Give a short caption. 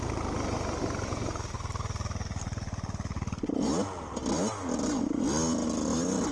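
Yamaha YZ 125 two-stroke dirt bike engine revving up and down while riding, its pitch climbing repeatedly through the gears.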